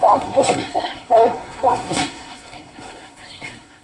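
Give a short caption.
Dogs barking and yipping in short bursts.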